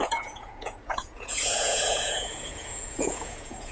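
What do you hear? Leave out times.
Metal spoon clinking against a ceramic bowl of mohinga broth several times.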